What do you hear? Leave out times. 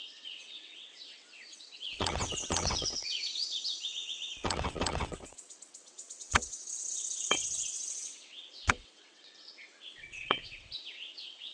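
Birds chirping and singing in short, varied phrases.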